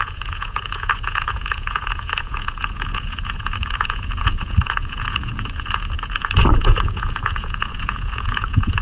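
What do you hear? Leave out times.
Underwater sound picked up by a camera in a waterproof housing during a dive: a steady high whine with many faint crackling clicks.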